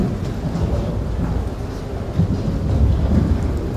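Low, uneven rumbling background noise of a crowded courtroom, picked up by the live broadcast microphone.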